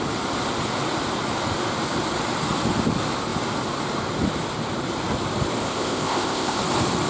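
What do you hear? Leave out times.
Sea surf washing and breaking in a steady rushing noise, with wind buffeting the microphone in a few brief low thumps.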